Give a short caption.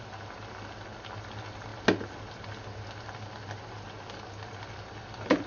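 Shrimp curry sauce sizzling steadily in a nonstick pan, with a few sharp taps, four of them spread through the stretch.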